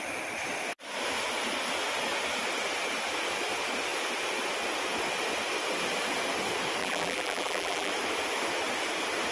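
Steady rushing of flowing creek water, an even dense hiss with a faint steady high tone above it; it cuts out for an instant about a second in.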